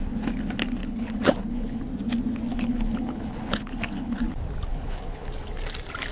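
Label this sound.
water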